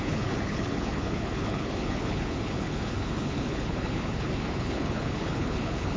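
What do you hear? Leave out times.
Helicopter rotor and engine noise heard from inside the cabin in level cruise flight: a loud, even drone heavy in the low end.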